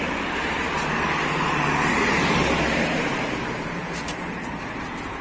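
Road traffic: cars driving past on the street, a rushing tyre noise that swells in the middle with a low engine hum, then fades near the end.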